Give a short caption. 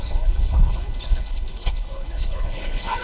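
High-pitched voices, most likely roadside children, calling out in short cries.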